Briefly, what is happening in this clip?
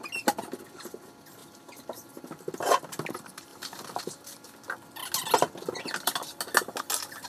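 Irregular knocks and clatter of kitchen activity, mixed with footsteps on a wooden floor.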